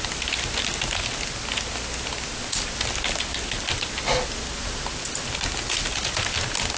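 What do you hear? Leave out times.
Computer keyboard being typed on.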